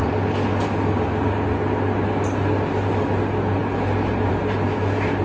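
Steady machinery hum with an even hiss, holding a constant level, with a few faint light clicks in the first few seconds.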